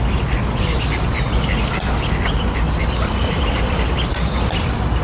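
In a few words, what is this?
crow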